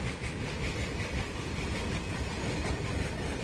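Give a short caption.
Loaded open freight wagons of a coal train rolling past close by, the wheels clattering steadily over the rail joints.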